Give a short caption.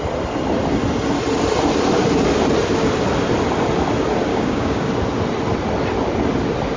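An NS ICNG (Alstom Coradia Stream) electric multiple unit passes with a steady rumble of wheels on rail, growing slowly louder.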